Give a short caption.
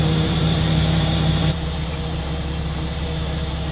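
A tow truck's engine running steadily.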